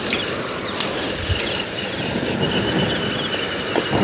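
Insects chirping steadily in short repeated high pulses over a rural background, with two sharp clicks, about a second in and near the end.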